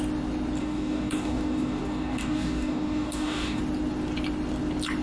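A person chewing a mouthful of food, with about five short, sharp wet mouth clicks and lip smacks roughly a second apart, over a steady low hum.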